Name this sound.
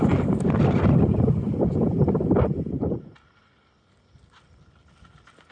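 wind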